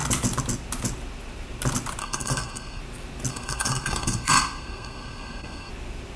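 Typing on a compact USB keyboard with trackpad: a run of quick key clicks as the Wi-Fi passphrase is entered, with one louder keystroke about two-thirds of the way through.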